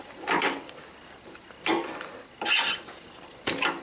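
Flat-blade screwdriver prying a rubber fuel hose off the metal outlet nipple of a motorcycle fuel petcock: four short scraping clicks about a second apart, the third a little longer.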